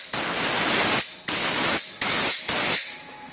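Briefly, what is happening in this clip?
Compressed-air blow gun blasting air through a motorcycle carburettor body to clear dirt from its passages.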